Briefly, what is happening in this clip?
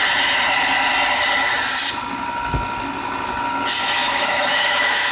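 Vertical belt sander running steadily while a steel blade is pressed against the belt to grind its edge.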